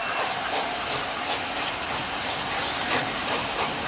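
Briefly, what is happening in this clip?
LNER A4 Pacific 60009 Union of South Africa's three-cylinder steam locomotive running at the head of its train, heard from a carriage close behind.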